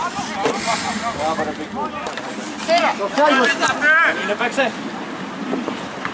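Voices calling and shouting across a football pitch during play, the loudest call about four seconds in.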